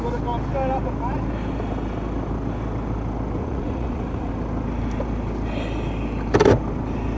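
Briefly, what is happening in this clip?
Toyota Prado 90 series engine idling steadily while the vehicle stands still.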